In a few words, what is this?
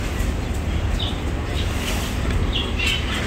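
bird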